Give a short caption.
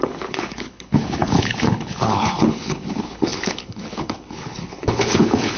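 Cardboard boxes and packaging handled during unpacking: flaps and packing scraping and rustling, with scattered knocks and clicks as parts are set down on a wooden table.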